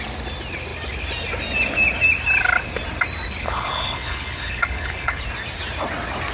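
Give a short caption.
A turkey yelping.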